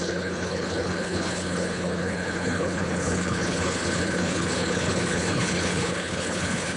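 Tractor engine running steadily under load as it pulls a McHale V660 round baler gathering windrowed hay, with the baler's pickup and chamber working behind it. The sound starts abruptly and keeps an even level throughout.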